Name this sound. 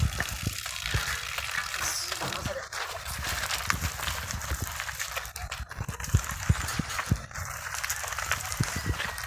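cattle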